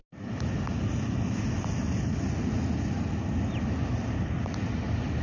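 Steady drone of twin RGE-24 diesel locomotives running as they approach, with a few faint chirps over it.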